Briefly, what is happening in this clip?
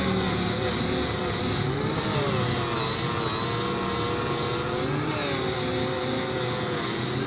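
Electric angle grinder with an abrasive disc grinding down a weld on a stainless-steel pipe elbow.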